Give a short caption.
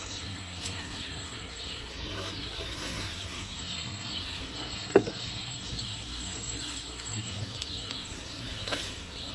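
Steady outdoor background rumble with a few sharp metal clinks from hand tools, a socket wrench and extension bar.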